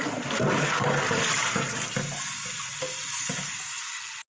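Kitchen tap running into a stainless steel pot, filling it with water to boil, with a couple of knocks from the pot about half a second and a second in. The sound cuts off suddenly near the end.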